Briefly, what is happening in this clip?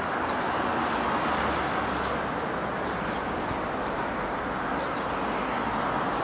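Steady outdoor ambience, an even hiss of wind or distant traffic, with faint short bird chirps now and then.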